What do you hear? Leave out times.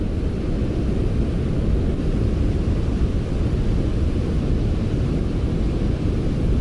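Wind buffeting the camera microphone.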